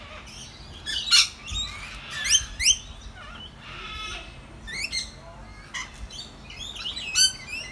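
Several rainbow lorikeets calling: short, high-pitched rising screeches that come in clusters, loudest about a second and a half to three seconds in and again near eight seconds.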